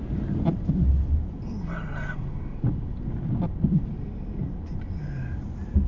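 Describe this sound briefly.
Inside a car moving slowly in the rain: a steady low rumble of engine and road, with scattered sharp taps.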